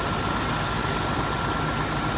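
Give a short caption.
Fire trucks' engines running steadily at a fire scene, a constant low drone.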